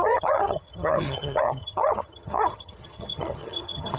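Hunting dogs barking over the shot wild boar: a quick series of about six short, high yelping barks in the first three seconds, then quieter rustling in the grass.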